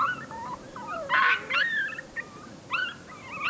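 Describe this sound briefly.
Beagle puppies about 40 days old whimpering and yipping in short, high, wavering squeals as they wrestle in play.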